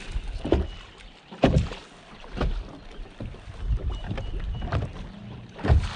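Small waves lapping and slapping against a boat's hull, with irregular short knocks about a second apart over a low, steady wash of water and wind.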